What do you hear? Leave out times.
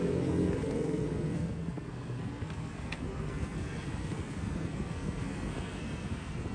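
Street traffic rumble.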